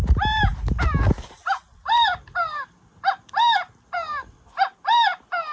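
Singing bird clock playing its recorded California quail call through its small speaker: short notes that rise and fall in pitch, in groups of two or three repeated about every second and a half. A low rumble sits under the first calls.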